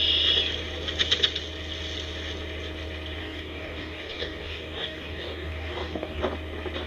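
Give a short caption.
Steady hiss with a few scattered clicks.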